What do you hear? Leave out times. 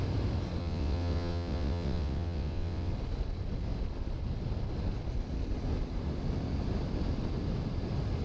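Wind rushing over the rider's microphone while riding a TVS Apache RTR 200 4V motorcycle at road speed, its single-cylinder engine running steadily underneath.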